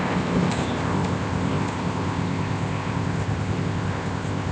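Steady low rumble of road traffic and vehicle engines running.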